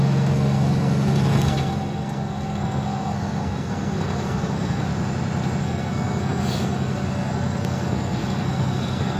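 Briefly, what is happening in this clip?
MAN Lion's City bus heard from inside while under way: a steady diesel engine drone with road noise, and a few sharp rattles of the bodywork.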